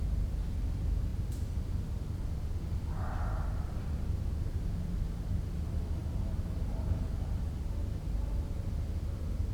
inner yard window, Piazza Cornelia Romana, Trieste, Italy - sunday night